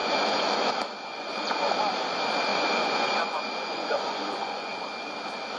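Weak shortwave AM broadcast of Voice of Nigeria in Swahili on 11770 kHz: a voice barely audible under heavy hiss and static, with a thin steady high whistle running through it.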